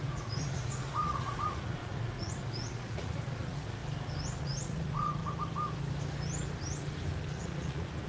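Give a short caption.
Zebra dove (Geopelia striata) calling.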